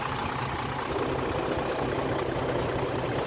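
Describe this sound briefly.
Caterpillar 3306 inline-six diesel engine of a Ford LT9513 concrete mixer truck idling steadily, with the hood open.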